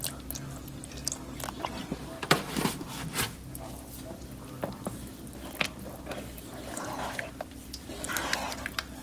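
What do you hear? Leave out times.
A black spoon stirring thick soup in a stainless steel pot: wet sloshing with scattered light knocks and scrapes of the spoon against the pot.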